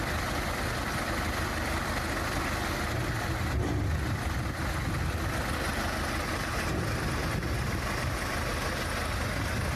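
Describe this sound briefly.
A parked truck's engine idling steadily.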